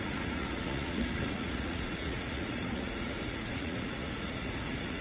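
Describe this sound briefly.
A freight train of Eamnos-type open high-sided wagons rolling past at a steady pace, with a continuous rumble of wheels on rail.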